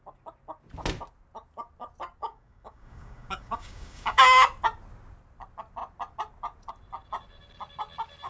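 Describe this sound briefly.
Hen clucking in a run of short, evenly repeated clucks.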